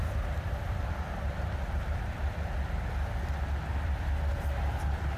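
Wind buffeting the microphone: a steady, unevenly pulsing low rumble, with no other clear sound.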